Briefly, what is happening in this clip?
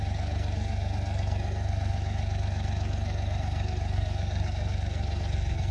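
Turbocharged Detroit Diesel 6V92, a 9-litre two-stroke V6 diesel, idling steadily.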